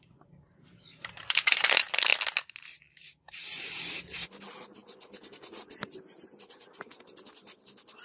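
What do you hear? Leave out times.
Aerosol spray-paint can hissing in repeated bursts.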